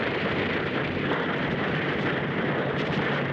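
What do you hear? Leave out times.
Heavy naval anti-aircraft gunfire and flak bursts blended into a dense, steady din with a few faint cracks.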